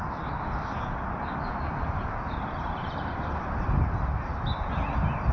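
Open-air ambience: a steady rushing noise with small birds chirping high above it, and low rumbling that grows heavier about four seconds in.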